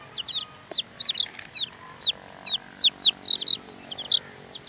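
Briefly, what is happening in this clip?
Domestic chicks peeping: a continuous run of short, high-pitched cheeps, many in quick succession.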